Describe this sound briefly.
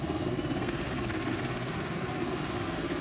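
Westland Sea King HAS.5 helicopter running on the ground during shutdown, its Rolls-Royce Gnome turboshaft engines and slowly turning rotor making a loud, steady noise.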